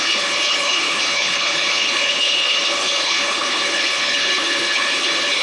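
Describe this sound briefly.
Cordless Opolar handheld mini vacuum running, its small motor giving a loud, steady high-pitched whine.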